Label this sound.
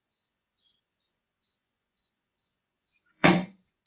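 bird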